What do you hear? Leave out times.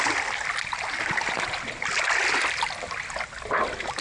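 Splashing and sloshing of shallow water as a person wades through it, coming and going in irregular surges.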